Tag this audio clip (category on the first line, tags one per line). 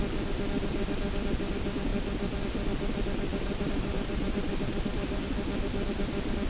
Soundscapes > Nature
alice-holt-forest
artistic-intervention
data-to-sound
Dendrophone
field-recording
modified-soundscape
natural-soundscape
nature
phenological-recording
raspberry-pi
sound-installation
soundscape
weather-data